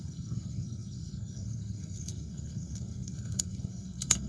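A few small sharp clicks of a brush cutter's replacement throttle handle and its metal shaft clamp being handled and fitted together, the loudest near the end, over a steady low rumble.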